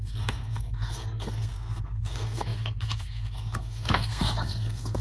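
Picture book pages rustling and scraping as the book is handled and a page is turned, with a few faint scrapes and ticks over a low steady hum.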